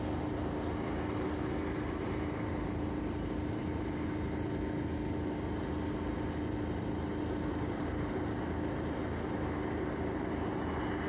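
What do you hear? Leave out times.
Steady engine noise at idle: a constant droning hum over a rushing background.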